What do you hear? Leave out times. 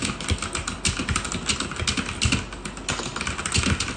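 Fast touch typing on a Royal Kludge RK71 mechanical keyboard with Outemu Red linear switches, at about 110 words per minute: a dense, continuous run of key clacks with no pauses, picked up by a phone's built-in microphone.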